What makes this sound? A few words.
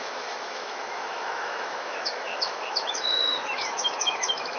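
bird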